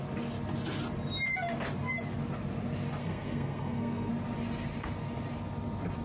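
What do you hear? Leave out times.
Steady hum of bakery kitchen machinery.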